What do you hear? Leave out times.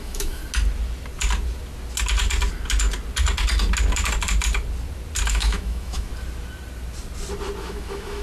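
Typing on a keyboard: several quick runs of key clicks.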